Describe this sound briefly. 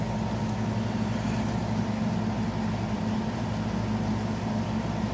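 Window air conditioner running with a steady low hum.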